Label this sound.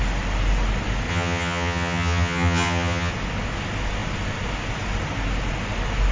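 background noise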